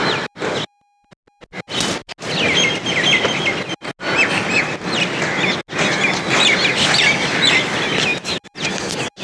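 Several small birds chirping and twittering over a light outdoor hiss, thickest from about two seconds in; the sound cuts out completely for brief moments, longest at about a half to one and a half seconds in.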